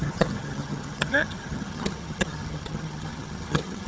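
Spikeball (roundnet) play: about five sharp slaps at uneven spacing as hands strike the small ball and it bounces off the net, with brief vocal calls near the start and about a second in.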